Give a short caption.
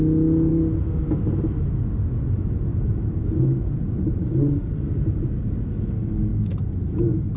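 Audi R8 V10 Plus's naturally aspirated 5.2-litre V10 heard from inside the cabin over steady tyre and road rumble, at moderate speed.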